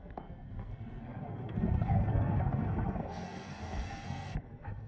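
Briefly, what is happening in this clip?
A scuba diver's breathing recorded underwater.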